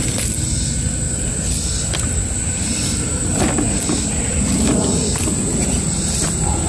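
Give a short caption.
Insects calling in a steady high drone with a regular pulsing above it, over scattered crackles and rustles of dry leaves and twigs as a scale RC crawler truck drives across the forest floor.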